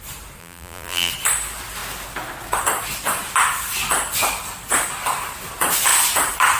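Table tennis rally: the celluloid ball is struck back and forth with paddles and bounces on the table, making a run of short sharp clicks that starts about half a second in.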